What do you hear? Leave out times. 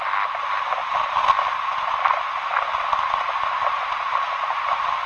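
Steady radio static: a hiss in a thin, narrow middle band with scattered crackles.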